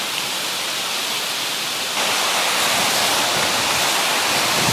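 Steady rushing of river water, an even hiss-like noise that gets louder about two seconds in.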